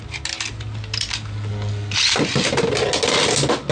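Beyblade X spinning tops (Dranzer Spiral 4-60F and Dransword 3-60N) in a plastic stadium. The first part is quiet with a low hum and a few clicks. About two seconds in a loud launch begins, then rapid plastic clicking and clattering as the tops hit each other and the stadium walls.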